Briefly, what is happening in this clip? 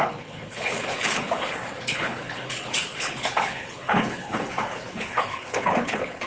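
Clothes being loaded into a top-loading washing machine.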